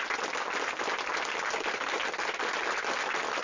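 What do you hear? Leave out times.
Applause.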